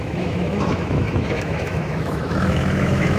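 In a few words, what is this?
engine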